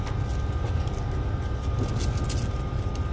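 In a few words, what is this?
machine hum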